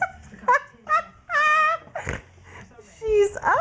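High-pitched wordless voice sounds: a few short rising yelps in the first second, a long held squeal about one and a half seconds in, and another rising squeal near the end, with a short rustle just past two seconds.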